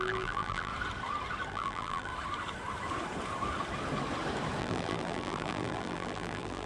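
Ocean surf with wind on the microphone, while a spinning reel is cranked steadily to wind in a crab snare. A brief steady tone sounds right at the start.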